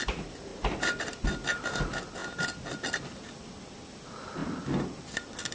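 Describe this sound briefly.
Tip of a pocket-knife blade scratching and carving into the surface of a bottle.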